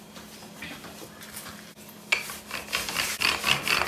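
Wooden rolling pin rolling out pizza dough on a plastic pastry mat: quiet at first, then from about two seconds in a run of rubbing strokes, a few a second.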